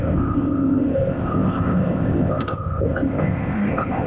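Cat 950M wheel loader working, heard from inside its cab: the engine and hydraulics run with a wavering whine, while the reverse alarm beeps about once a second until nearly three seconds in. A couple of sharp clicks come just before the beeping stops.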